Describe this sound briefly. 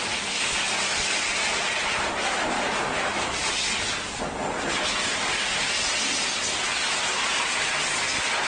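A high-velocity pet grooming dryer blows a steady, loud rush of air through its hose onto a dog's coat.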